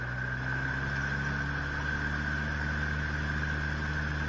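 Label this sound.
aircraft engine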